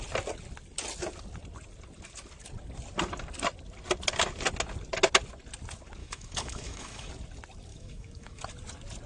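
Wind rumbling steadily on the microphone aboard a small fishing boat, with scattered knocks and splashes of water.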